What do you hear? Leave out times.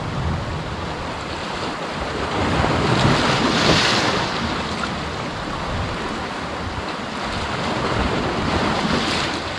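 Sea waves breaking and washing against a rocky shore.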